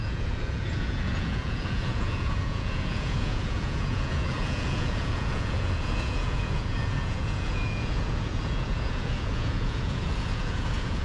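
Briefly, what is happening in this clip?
Double-stack intermodal freight cars rolling past: a steady, loud rumble of steel wheels on the rails with wheel clatter and faint high squeals now and then.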